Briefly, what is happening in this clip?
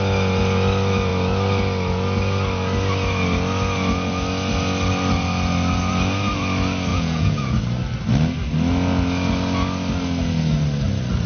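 Motorcycle engine held at high revs during a burnout, the rear tyre spinning on the asphalt.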